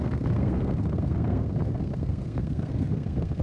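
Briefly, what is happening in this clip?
A boat's motor running, with wind rumbling on the microphone.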